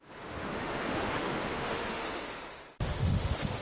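A smooth rush of noise swells up and fades away over about two and a half seconds. After a moment of silence it cuts sharply to outdoor sound: a low rumble of wind on the microphone with a few low thumps.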